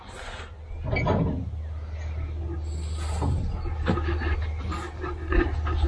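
Handling and movement noise: rustling and light knocks over a steady low rumble that starts about half a second in.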